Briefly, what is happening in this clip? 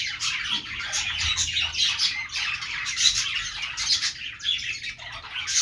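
A flock of budgerigars chattering together: many overlapping chirps, warbles and squawks, without a pause.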